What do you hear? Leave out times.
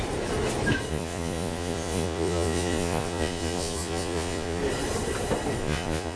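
Oigawa Railway 16000 series electric multiple unit running, heard from the driver's cab: a steady rumble of the train under way, with a few sharp clicks here and there.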